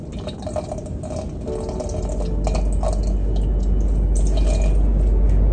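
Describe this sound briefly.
Water dripping and trickling in small, irregular drops.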